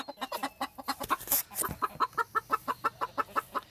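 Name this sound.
hen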